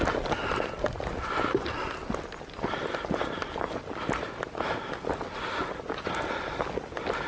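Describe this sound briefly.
Footsteps of a hiker walking briskly along a dirt forest trail with dry leaf litter, a steady uneven crunch of steps.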